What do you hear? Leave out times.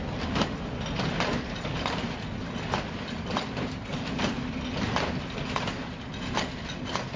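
Henschel M6 diesel locomotive pulling away under load with an express train, its engine running hard.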